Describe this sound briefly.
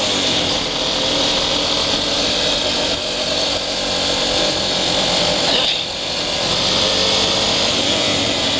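ATV engine running under way, its pitch rising and falling with the throttle.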